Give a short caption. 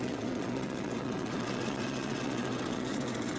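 A steady low mechanical hum made of several constant tones, with no change in level.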